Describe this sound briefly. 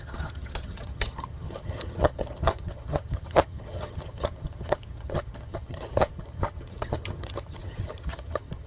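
Close-miked chewing and crunching of a crisp, chocolate-dipped sandwich cookie: a steady run of small crackling crunches and mouth sounds.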